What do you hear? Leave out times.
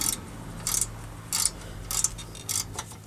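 Long-handled ratchet backing out a caliper support bracket bolt.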